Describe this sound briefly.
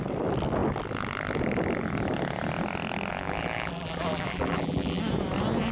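Motocross dirt bike engines buzzing and revving, pitch rising and falling.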